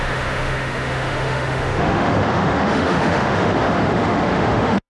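Tu-22M3 bomber in flight: steady jet engine and airflow noise inside the cockpit, with a low steady hum. About two seconds in it switches to louder, brighter airflow noise from outside the fuselage, which cuts off abruptly near the end.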